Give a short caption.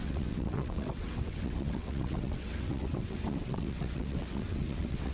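Small aluminium boat under way: heavy wind buffeting the microphone over the steady noise of the boat's motor and water rushing and splashing along the hull.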